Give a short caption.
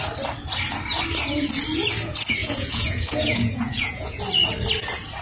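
White rabbit gnawing and chewing a carrot right at a clip-on microphone: a quick, uneven run of small crunches and clicks.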